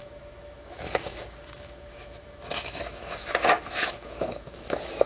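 Pages of a large picture book being turned: quiet at first, then paper rustling about two and a half seconds in, with a few light taps near the end.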